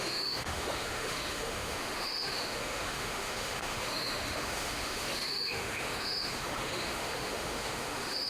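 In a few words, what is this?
stream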